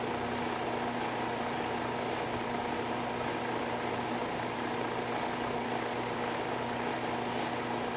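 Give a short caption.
Steady mechanical hum with a low drone and several higher steady tones, unchanging throughout.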